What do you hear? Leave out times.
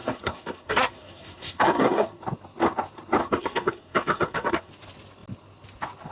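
Fabric scissors cutting through fabric along a paper pattern: irregular runs of short snips with brief pauses between them.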